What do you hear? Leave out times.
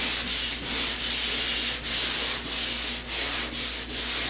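Pole sander with 100-grit sandpaper on a swivel head rubbing back and forth across a drywall ceiling.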